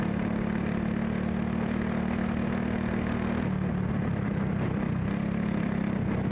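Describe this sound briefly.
Go-kart engine running hard and loud during a race, heard from on board the kart.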